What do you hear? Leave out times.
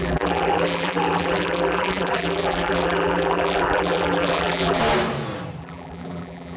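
Competition pulling engine: a lower rumble.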